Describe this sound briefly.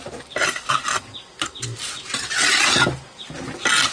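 Steel bricklaying trowel scraping and spreading cement mortar along a brick course, with bricks knocked and set into the mortar.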